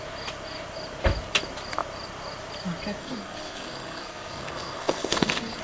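A cricket chirping steadily in short high pulses, about four a second, over a steady low hum. A single soft thump comes about a second in.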